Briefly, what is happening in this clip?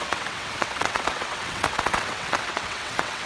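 Strings of firecrackers going off in a dense, continuous crackle.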